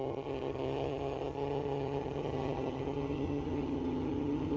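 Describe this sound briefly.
V8 road-racing car's engine heard from inside the cockpit, running hard at speed.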